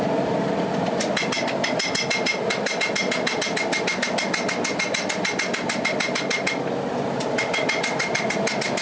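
Hand hammer striking a glowing steel knife blank on an anvil, a quick even run of ringing blows about four a second beginning about a second in. A steady mechanical roar runs underneath.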